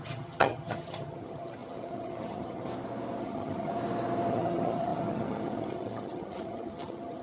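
Steady hum of running refrigeration appliances, a break-room refrigerator and drinks vending machine, with a faint whine that swells in the middle and fades again. A single sharp knock comes about half a second in, and there are light clicks throughout.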